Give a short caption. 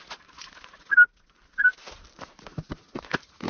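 Footsteps crunching and rustling through dry grass, brush and loose debris.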